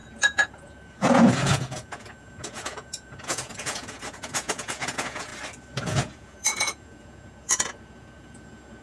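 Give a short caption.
Light clinks and knocks of wooden chopsticks against ceramic bowls as peeled boiled eggs are moved onto bowls of noodles.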